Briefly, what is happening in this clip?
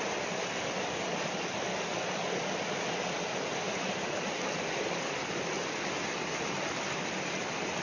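Rocky mountain river rushing over boulders in small white-water cascades: a steady, full rush of water.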